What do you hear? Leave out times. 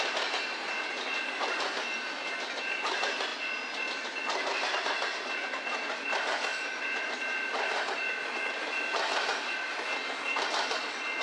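Freight train cars rolling past, their wheels clacking over the rail joints again and again, with a steady high ringing tone from the train underneath.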